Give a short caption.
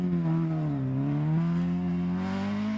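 Honda rally car's engine revving hard as it comes through a snowy corner sideways.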